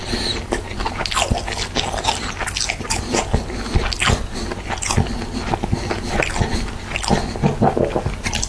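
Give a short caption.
Close-miked eating sounds of a man chewing food: irregular sharp mouth clicks and smacks throughout.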